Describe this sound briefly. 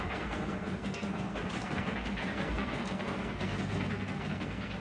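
Darjeeling Himalayan Railway narrow-gauge steam train running along the line.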